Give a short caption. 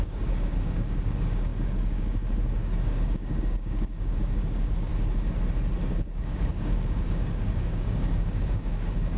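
Helicopter in steady flight, heard on board: a constant loud low drone of rotor and engine.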